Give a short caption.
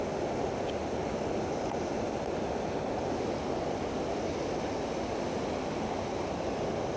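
Steady rush of creek water spilling over a low dam.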